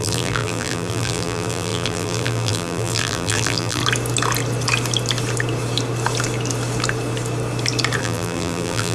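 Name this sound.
simmering sauce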